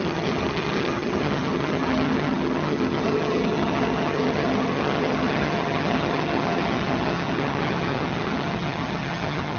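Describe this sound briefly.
A train at a station platform: a steady low running rumble with a whine that slowly rises and falls in pitch.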